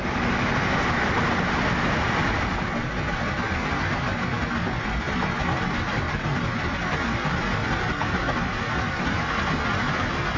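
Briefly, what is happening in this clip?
Steady low rumble inside a car's cabin: engine and road noise of a car being driven.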